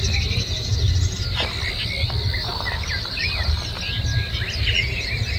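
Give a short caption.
Woodland ambience: small birds chirping and twittering over a steady, high insect trill, with a low rumble underneath.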